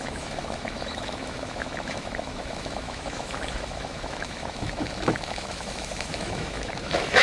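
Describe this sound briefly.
Pot of soup bubbling steadily on the boil.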